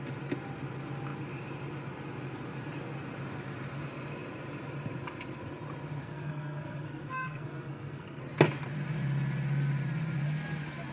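Inside a moving car, recorded on a phone: a steady mix of engine and road noise, with one sharp knock about eight and a half seconds in.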